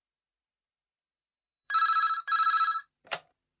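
Telephone ringing once with a British-style double ring, two short bursts close together about two seconds in. A short click follows as the call is answered.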